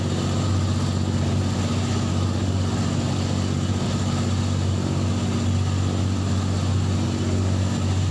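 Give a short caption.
Outrigger boat's engine running steadily under way: a loud, even low drone, with a hiss of wind and water over it.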